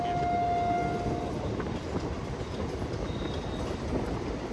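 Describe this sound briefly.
Passenger train with ICF coaches running at speed, its wheels making a steady rumble on the rails.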